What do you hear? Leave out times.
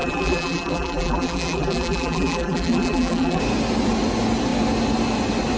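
Plastic zipper extrusion line running: a steady machine hum and rush with a faint high whine.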